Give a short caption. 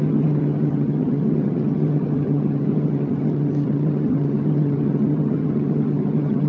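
Steady low cabin roar of a Boeing 737-800 on descent, its CFM56 engines and the airflow heard from a window seat over the wing.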